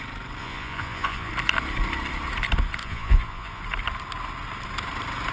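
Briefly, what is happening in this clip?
Dirt bike engine being ridden hard in a motocross heat.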